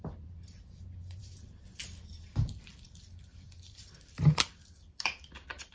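A few dull thumps of handling close to the microphone, the one about four and a half seconds in the loudest, then a quick run of short clicks near the end as a perfume bottle's spray pump is pressed; the bottle is a little broke.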